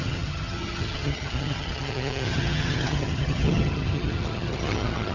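4x4 vehicle driving on an off-road trail: a steady low engine and drivetrain rumble.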